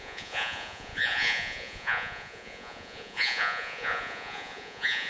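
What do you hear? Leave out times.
A white shepherd dog barking repeatedly, about a dozen sharp barks in quick runs, the excited barking of a young dog during an agility run.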